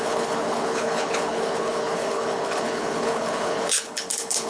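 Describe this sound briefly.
Walnut shell cracking in a homemade lever nutcracker.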